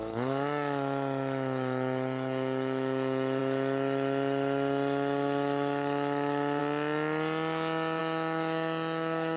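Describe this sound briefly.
Portable fire pump's engine running hard at high revs, pumping water.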